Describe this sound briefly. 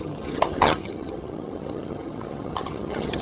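Cardboard packaging being handled, a molded-pulp tray lifted and moved aside, with light rustling and scraping and a few sharp clicks.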